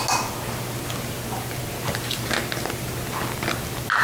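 A plastic measuring spoon tapped against the rim of a bowl to knock the salt out: the last two light, ringing clicks at the very start, then only faint scattered ticks of handling.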